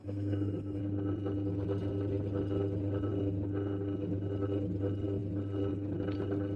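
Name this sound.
drill press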